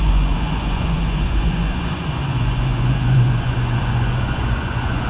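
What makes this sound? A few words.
jet aircraft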